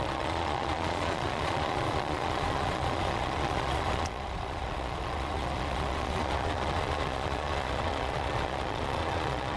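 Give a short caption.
Diesel railcar engines idling, a steady rumble with a faint hum, heard close beside the train.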